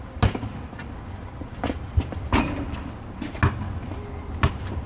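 A basketball bouncing on an asphalt driveway: single sharp thumps about once a second, the first the loudest.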